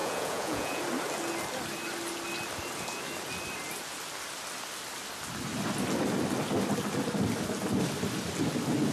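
Steady rain hiss, with a rumble of thunder about five and a half seconds in that lasts a few seconds and cuts off abruptly.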